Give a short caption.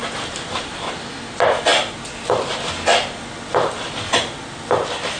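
Chef's knife slicing rare roast beef into thin strips, each stroke tapping the white cutting board.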